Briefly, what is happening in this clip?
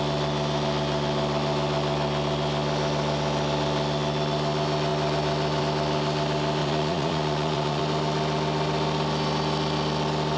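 An engine running at a constant speed: a steady hum that holds the same pitch and loudness throughout.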